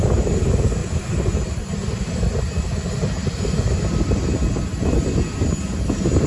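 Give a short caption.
Loud, steady aircraft engine noise with a faint high whine, mixed with wind rumbling on the microphone.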